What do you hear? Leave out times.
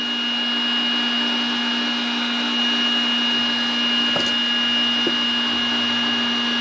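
DeWalt cordless heat gun running steadily, its fan blowing with a constant whine, while it shrinks heat-shrink tubing over a crimped battery-cable lug.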